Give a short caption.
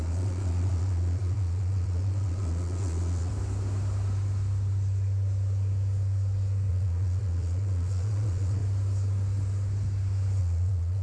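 Airbus A330-200 airliner noise heard from inside the cabin.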